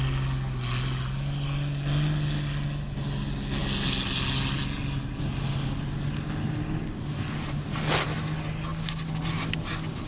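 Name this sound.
car engine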